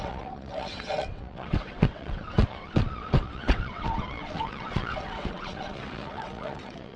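Handling noise on a camera held against a fishing rod and reel: irregular sharp knocks and rubbing, about two or three a second, over wind rumble on the microphone, thinning out near the end.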